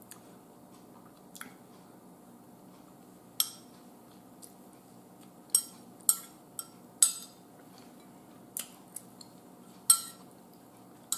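A metal spoon clinking and scraping against a ceramic bowl of chili: about eight short, sharp clinks, spaced irregularly, over a faint steady hum.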